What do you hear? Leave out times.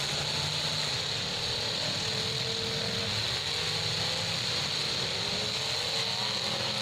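Engines of several demolition-derby cars running and revving over one another.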